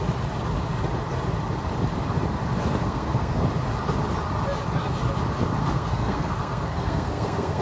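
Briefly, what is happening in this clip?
Train running along the track with a steady rumble and occasional clacks of the wheels over rail joints.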